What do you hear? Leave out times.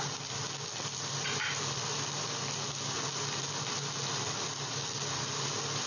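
Diced carrot, ham, hot dog, chicken and onion sizzling in a hot nonstick frying pan as they are stir-fried with a wooden spatula. Short scrapes and taps of the spatula against the pan now and then cut through the steady sizzle.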